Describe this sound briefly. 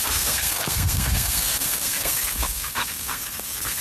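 Dogs panting while rustling through tall grass, with many small crackles from the stems.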